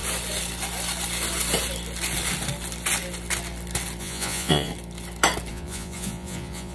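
Silicone spatula scraping mashed banana out of a fluted ceramic dish held over a glass bowl, with irregular scrapes and knocks of dishware. The sharpest knock comes about five and a half seconds in.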